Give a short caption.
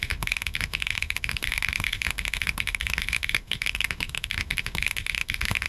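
Continuous fast typing on an Arc60 60% mechanical keyboard with lubed Zaku II switches, a dense clatter of keystrokes. It is heard in turn mounted on polycarbonate, POM and polypropylene plates, with brief breaks between the takes.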